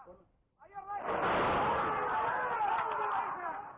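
Horse-race starting gate opening with a sudden loud crash about a second in as the horses break. A loud rush of noise with a man shouting through it lasts about two and a half seconds, then fades.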